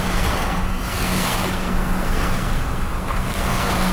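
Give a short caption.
A boat motor hums steadily on the river, with water noise and wind gusting on the microphone.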